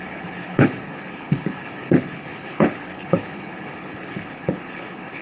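Heavy-based phone holder stand being handled on a wooden table: the base set down and its hinged metal arm moved, giving a series of sharp knocks, the three loudest about a second apart, then a few lighter taps.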